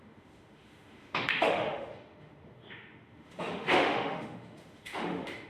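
Pool balls clacking on a pool table: a sharp strike about a second in as the cue hits the cue ball and the balls collide, then further knocks as the balls hit each other, the cushions and a pocket.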